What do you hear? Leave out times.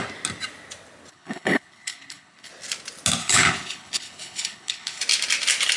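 Plastic corned beef spice packet being opened and handled: scattered crinkles and clicks.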